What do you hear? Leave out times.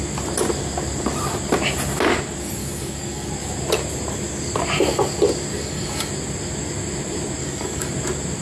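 Scattered knocks and clatters of a plastic induction cooktop being handled, turned over and set down.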